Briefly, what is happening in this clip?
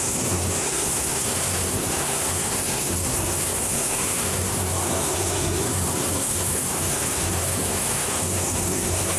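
Gravity-feed automotive spray gun hissing steadily as it sprays silver sealer onto a panel.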